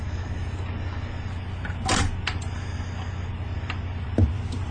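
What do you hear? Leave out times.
1958 Admiral 432 record changer cycling to play a 45: a steady motor and mains hum with a scattering of mechanical clicks and clunks from the changer mechanism and tone arm.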